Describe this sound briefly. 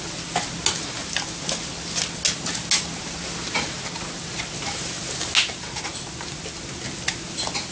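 A dog nosing and chewing a snowball on a hardwood floor, with scattered faint clicks and taps of its teeth and claws.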